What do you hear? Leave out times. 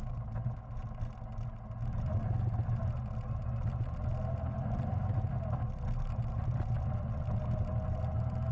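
Motorcycle engine running steadily at low road speed, with wind and road rumble.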